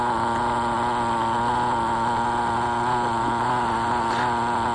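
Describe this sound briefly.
Two-stroke .21 nitro engine of a Traxxas T-Maxx monster truck idling.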